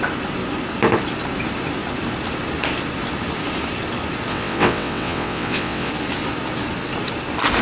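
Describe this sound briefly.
Handling noise from a paper leaflet, a tablet and its cardboard box being picked up and turned over. There are a few isolated light taps and rustles.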